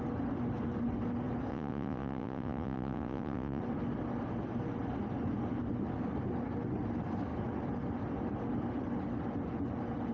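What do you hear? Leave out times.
Electric commuter train running at speed, heard from inside the carriage: a steady rumble of wheels on the rails with a low, even motor hum.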